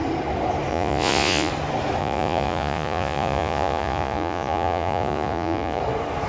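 JR East electric commuter train rolling along the station platform: a steady rumble of wheels on rail and running gear, with a brief hiss about a second in.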